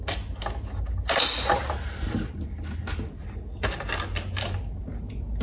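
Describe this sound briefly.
Small clicks and rattles of molded plastic fender parts and small M3 screws, washers and nuts being handled and fitted together by hand.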